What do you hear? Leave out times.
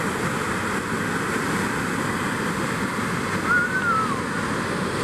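Sol Duc Falls, white water plunging into a narrow rock gorge: a steady, loud rush of falling water.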